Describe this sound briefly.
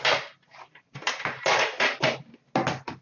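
Metal tin box of Upper Deck The Cup hockey cards being handled and opened: irregular clicks, knocks and scrapes of the tin and its lid, in clusters.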